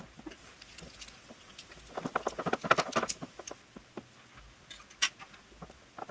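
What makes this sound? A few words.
wire handling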